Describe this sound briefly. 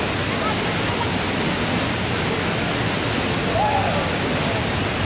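Tall waterfall pouring into a plunge pool: a steady, unbroken rush of falling water.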